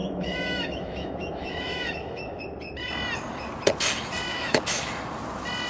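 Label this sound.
birds, gunshot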